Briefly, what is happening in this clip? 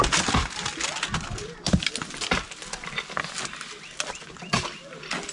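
A series of irregular sharp knocks and clatters, about a dozen strikes spread unevenly.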